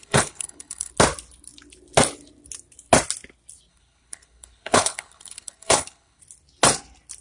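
A club striking the back of an axe set into the end grain of a cherry log: nine sharp knocks about a second apart, with a longer pause near the middle, driving the blade in as the log starts to split.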